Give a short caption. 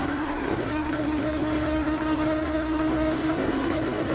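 Nissan Sentra SE-R race car's engine heard from inside the cabin at speed.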